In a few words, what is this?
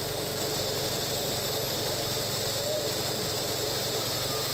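ambient noise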